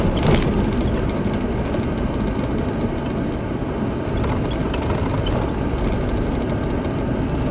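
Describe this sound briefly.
Four-wheel-drive vehicle driving on a gravel road: steady engine and tyre-on-gravel noise, with a few sharp knocks.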